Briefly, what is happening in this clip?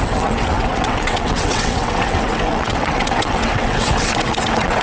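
Mountain bike rolling fast over a rough gravel trail: tyres crunching and the bike rattling with constant small clicks, over a steady rumble of wind on the microphone.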